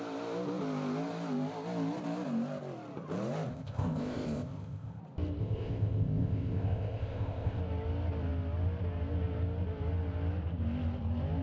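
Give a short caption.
Rock bouncer buggy engine revving hard, its pitch sweeping up and down again and again as the throttle is blipped and held.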